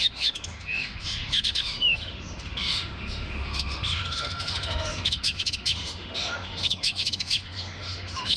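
Long-tailed shrikes (cendet) singing in a dense, rapid stream of sharp chattering notes and squawks, with a few short whistles mixed in.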